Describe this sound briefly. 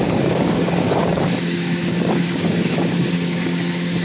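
Outboard motor running steadily at speed under load, towing a rider on a rope, with a steady engine drone.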